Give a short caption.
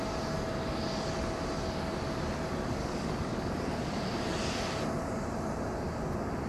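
Jet engines of an Airbus A330 airliner on its takeoff run: a steady rushing noise with a steady whine running through it.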